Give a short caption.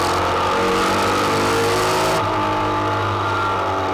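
Race-built 2.6-litre VW Type 4 air-cooled flat-four with Weber 48 IDA carburettors and a 4-into-1 header, heard from inside the 1303 Beetle's cabin under racing load.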